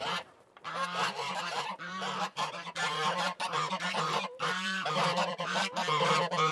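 A flock of domestic waterfowl in their coop, calling loudly with many overlapping, honk-like calls almost without pause, over a steady low hum.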